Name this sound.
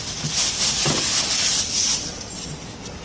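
plastic sheet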